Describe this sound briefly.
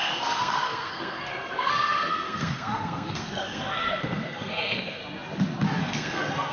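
Live floorball play in a large sports hall: sharp clacks of sticks hitting the plastic ball, shoes squeaking on the court floor, and players calling out.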